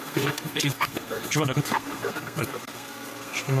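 A DSLR's noisy autofocus motor buzzing in several short bursts as it hunts for focus, with light rustling from a sheet of paper being handled.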